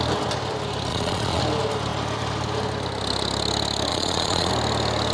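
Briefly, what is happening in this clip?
Old tractor engine running steadily as the loader digs out pond muck.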